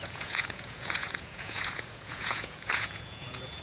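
Footsteps on dry grass and loose stones, an irregular series of scuffs and clicks. A single sharp snap just before three seconds in is the loudest sound.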